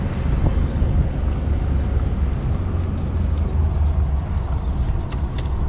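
Heavy truck's diesel engine running at low revs, heard from inside the cab while the lorry manoeuvres slowly: a steady low rumble.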